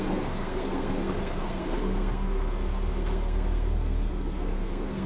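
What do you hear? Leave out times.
Hired coach running on the road, heard from on board: a steady engine hum with road noise.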